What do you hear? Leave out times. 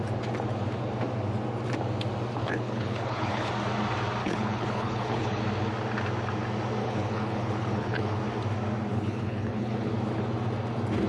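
Push clips and bolts being fitted to a plastic radiator fan shroud: scattered clicks and knocks over a steady low hum.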